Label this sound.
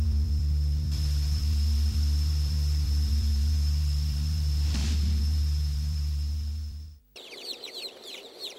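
chick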